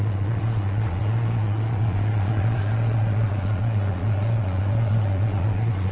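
Steady drone of engine and road noise inside an older vehicle's cabin while cruising at highway speed. It cuts off suddenly near the end.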